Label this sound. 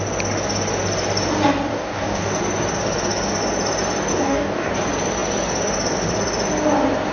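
oil press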